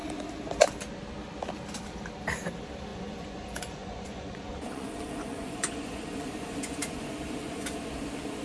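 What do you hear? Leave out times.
A dog gnawing on a chew: irregular small clicks and crunches.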